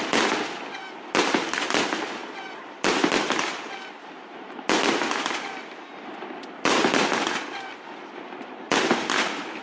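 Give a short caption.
Aerial fireworks display.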